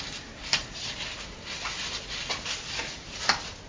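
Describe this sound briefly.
Soft handling noise as a potted spider plant is worked into a jersey-fabric macrame hanger: light rustling of leaves and fabric with small scattered ticks and taps at irregular intervals.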